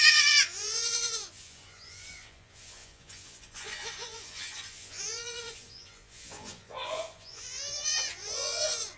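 Young goat kid bleating repeatedly while held by the muzzle, about six short calls, the loudest and longest right at the start and a cluster of them near the end.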